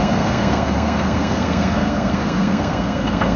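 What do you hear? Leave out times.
JCB 3DX backhoe loader's diesel engine running under load as the machine works gravel with its front bucket.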